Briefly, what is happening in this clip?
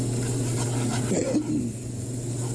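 A steady, loud low machine hum runs throughout, with faint scraping and ticking of a wire whisk stirring cheese into cream in an aluminium skillet.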